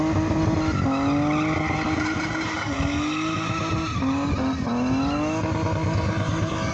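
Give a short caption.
Car engine held at high revs as it spins its rear tyres in doughnuts, with tyre squeal.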